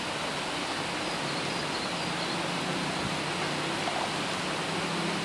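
Steady outdoor background hiss with a faint low hum underneath and no distinct event.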